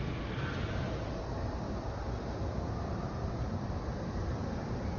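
Steady rush of water churning through a water slide's runout lane.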